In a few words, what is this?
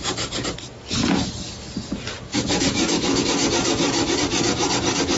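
marker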